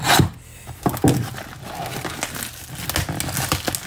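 Plastic shrink wrap being torn and peeled off a sealed cardboard trading-card hobby box, crinkling with sharp crackles, the loudest about a second in.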